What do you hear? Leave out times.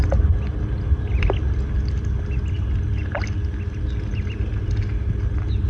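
Ducklings dabbling and paddling in shallow muddy water: small splashes and sharp bill clicks at irregular moments.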